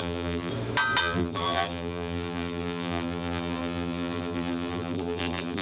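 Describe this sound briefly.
Metal utensils and steel pots clinking at a street food stall.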